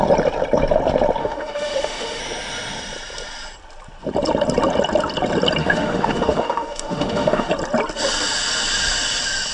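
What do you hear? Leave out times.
Scuba diver breathing through a regulator.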